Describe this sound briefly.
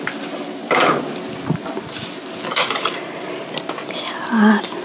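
Wooden spatula clicking and scraping against a frying pan and a ceramic bowl in a few sharp knocks.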